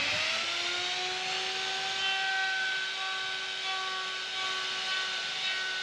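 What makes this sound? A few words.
router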